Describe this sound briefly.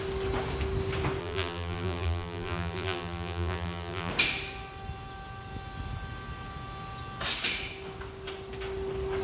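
All-cloth rollover car wash machine running, a steady motor hum with faint irregular clicks and slaps from the cloth brushes.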